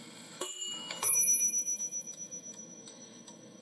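Hammers in the Franz Hermle movement of a crystal regulator mantel clock strike its two bells once each, about half a second apart, the second note lower, in a ding-dong. The bells ring on and fade over a couple of seconds while the movement ticks underneath.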